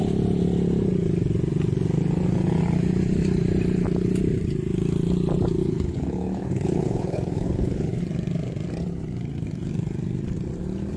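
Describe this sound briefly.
Motorcycle engines running and revving on a gravel trail, the pitch wavering up and down.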